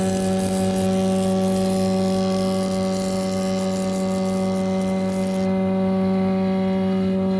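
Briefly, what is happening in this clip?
Planer thicknesser running for overhand planing, its motor and cutter block giving a steady hum.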